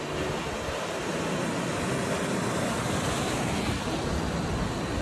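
Waves breaking and washing through a surf wave pool, a steady loud rush of surf with wind on the microphone, swelling a little about three seconds in.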